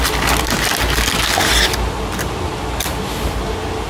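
A shiny snack wrapper crinkling and rustling as fingers dig into the package and pull out a thin potato stick: a quick run of crackles over the first two seconds, then a single tick about three seconds in.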